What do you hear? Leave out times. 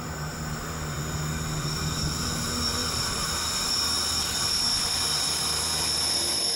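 Locomotive-hauled passenger train rounding a curve close by, its wheels squealing against the rails in several high, shifting tones as the long rake of coaches rolls past, over a dense rumble of wheels on track.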